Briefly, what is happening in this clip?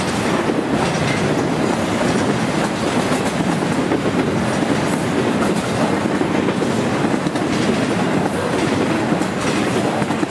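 Norfolk Southern intermodal freight train's cars rolling past: a loud, steady rumble of steel wheels on rail with a constant clickety-clack of wheels over rail joints.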